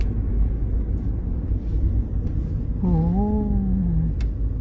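Steady low road and engine rumble inside a moving camper van. About three seconds in, a short hum lasting about a second dips, then rises and falls.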